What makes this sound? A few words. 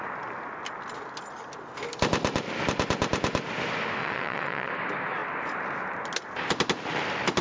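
machine gun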